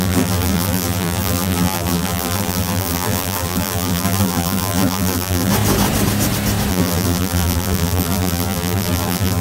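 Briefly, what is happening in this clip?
Crayon scribbling quickly back and forth on paper.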